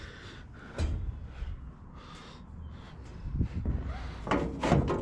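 Wind rumbling on the microphone, with a few light knocks and rustles from hands handling the belt guard and railing.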